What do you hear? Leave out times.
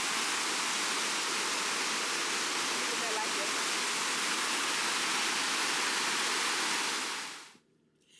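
Waterfall: a steady, loud rush of water pouring over a rock ledge into a pool.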